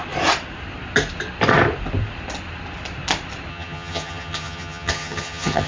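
Plastic shrink wrap on a cardboard trading-card box being punctured and peeled off, in short scattered crinkles and scratches, the loudest a little under two seconds in.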